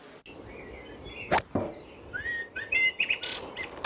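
Birds chirping, a string of short rising and falling calls through the second half, with two sharp knocks in quick succession about halfway through.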